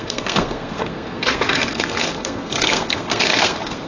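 Thin plastic shipping bag crinkling and tearing as it is cut and ripped open, a rapid run of crackles that is densest in the second half.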